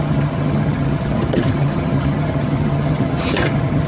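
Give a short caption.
Laptop parts being handled by hand: scattered sharp clicks and taps of plastic and metal as the motherboard and its flex cables are lifted and unclipped.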